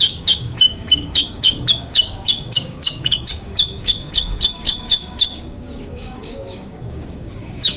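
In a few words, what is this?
bulbul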